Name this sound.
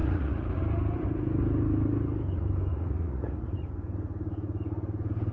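motorcycle engine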